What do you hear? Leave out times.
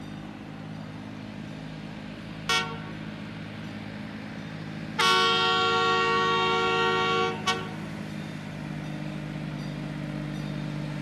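Small locomotive's horn sounding a series of long and short blasts as the train approaches a crossing, with the engine's low running noise growing louder as it draws near.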